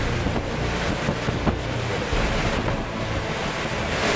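Hurricane-force Bora wind gusting hard and buffeting the microphone in a loud, rough roar that swells and eases, with a stronger gust about four seconds in.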